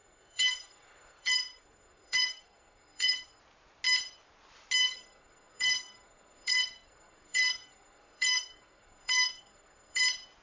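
DJI Phantom 2 Vision+ quadcopter beeping right after being powered on: a short, high beep about once a second, repeating evenly about thirteen times.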